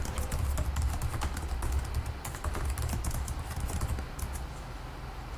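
Typing on a computer keyboard: a quick, irregular run of key clicks over a low hum, thinning out about two-thirds of the way through.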